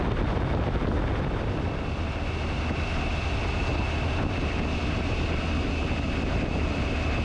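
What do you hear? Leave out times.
Triumph Tiger 800 XCA motorcycle's three-cylinder engine running at road speed under heavy wind noise.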